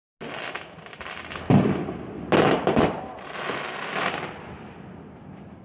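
Aerial fireworks going off: a dense run of small crackling pops, with three louder bangs between about one and a half and three seconds in, dying away toward the end.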